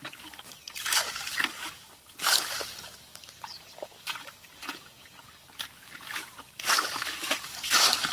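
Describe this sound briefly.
Muddy water being bailed out of a shallow ditch with a bucket.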